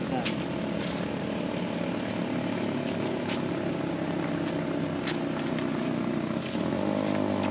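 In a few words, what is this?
motor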